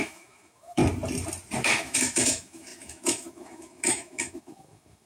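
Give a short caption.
Metal hand injector knocking and clicking against a metal bait mold and the table as it is set in place and its plunger pushed down to inject plastisol.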